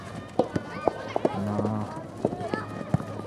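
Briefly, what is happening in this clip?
Children's voices calling and shouting across a soccer field, with scattered sharp knocks of the ball being kicked.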